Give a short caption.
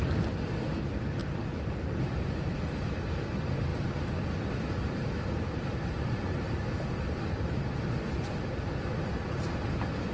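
Steady low rumble of a TGV high-speed train running at speed, heard from inside the passenger car.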